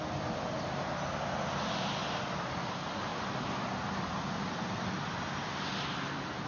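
Steady background rumble with a low, engine-like hum, of the kind made by motor traffic.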